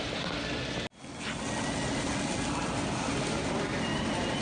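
Grocery store background noise picked up by a phone microphone while walking: a steady rumbling hiss with faint steady tones, cut by a brief dropout about a second in.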